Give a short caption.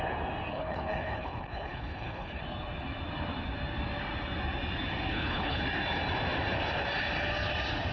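Boeing 777-300ER's twin GE90 turbofans on landing approach, growing steadily louder as the jet comes in low, with a high fan whine over the engine noise.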